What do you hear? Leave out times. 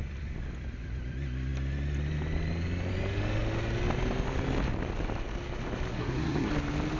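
Honda CBR900RR Fireblade's inline-four engine heard from behind the windscreen, climbing through the revs in several rising pulls as the bike accelerates through the gears.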